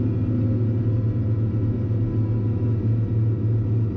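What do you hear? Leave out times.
Tigercat 620 skidder's diesel engine running steadily, heard inside the cab as a constant low hum.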